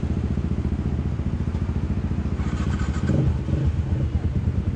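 Yamaha Exciter 150 single-cylinder four-stroke engine idling steadily while the motorcycle stands still, with a rapid, even beat of firing pulses.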